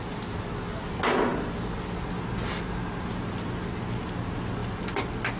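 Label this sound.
knock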